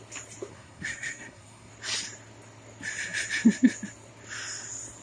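Two cats play-fighting in a plastic milk crate: soft scuffling and rustling in several short bursts, with a brief low sound about three and a half seconds in at the loudest moment.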